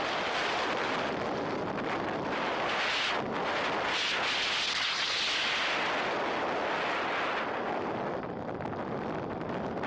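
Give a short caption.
Rushing wind noise on the onboard camera of a gliding RC Duo Discus sailplane, with no motor heard. The rush swells and eases several times.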